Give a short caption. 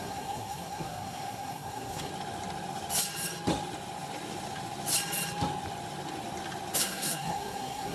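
Meat band saw running with a steady whine while its blade cuts through a beef short loin, bone included.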